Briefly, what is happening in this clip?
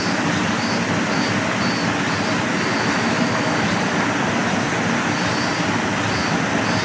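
Steady outdoor background noise, even and unbroken.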